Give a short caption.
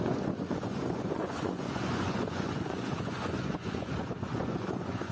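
Vehicle driving along a snowy road: steady engine and tyre noise, with wind buffeting the microphone.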